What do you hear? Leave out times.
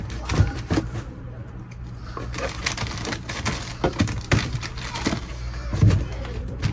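Sneakers and a cardboard shoebox being handled during packing.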